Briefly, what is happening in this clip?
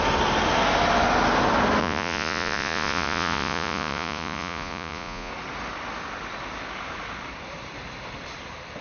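Southern Railway Schools class 4-4-0 steam locomotive No. 30926 'Repton' rolling slowly into a station with its train of coaches, a steady low rumble of wheels and running gear.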